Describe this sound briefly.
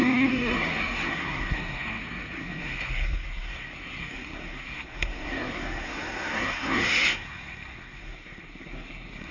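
Husqvarna 250 TC motocross bike engine ridden hard, revving up and backing off again and again, its pitch climbing through each burst of throttle and dropping as it shifts or closes.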